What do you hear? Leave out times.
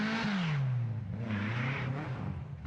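Rally car engine driven hard, its pitch climbing under acceleration and dropping at each gear change or lift, over and over.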